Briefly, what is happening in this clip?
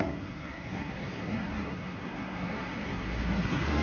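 Samsung top-loading washing machine's motor running and turning the tub in one direction only.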